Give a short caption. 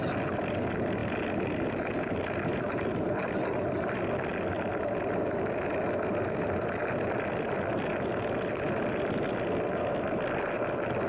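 A steady vehicle engine drone, even and unbroken, with a constant hum running under the noise.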